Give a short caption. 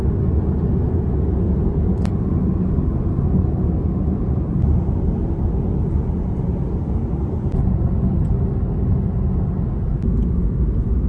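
Steady road and engine noise inside a moving car's cabin, heavy in the low end and even throughout.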